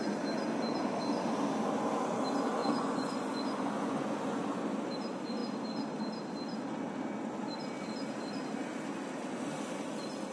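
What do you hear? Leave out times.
Residential street ambience.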